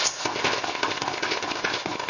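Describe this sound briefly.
1 1/2 HP Worthington single-cylinder hit-and-miss gasoline engine running.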